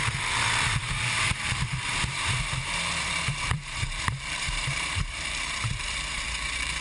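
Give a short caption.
Modified 196cc Honda GX200-based single-cylinder four-stroke kart engine at racing revs, its pitch rising on the straights and dropping back into the corners several times.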